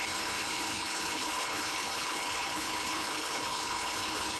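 Battery-powered Ryobi drill running steadily, a constant motor whine with no rattle, held for several seconds at an even pitch.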